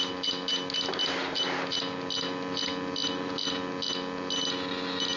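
JR 12X radio transmitter beeping at each click of its scroll roller: a quick, uneven series of short high beeps, about three a second, as the travel adjustment value for a channel is dialled up or down.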